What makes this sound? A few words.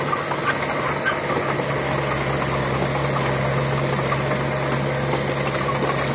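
bulldozer engine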